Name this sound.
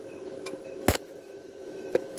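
welding arc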